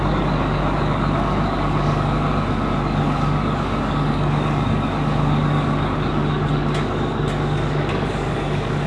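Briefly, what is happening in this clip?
A heavy engine idling steadily.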